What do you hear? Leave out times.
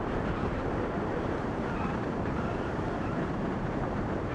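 Wind rushing steadily over a camera microphone in flight under a tandem paraglider.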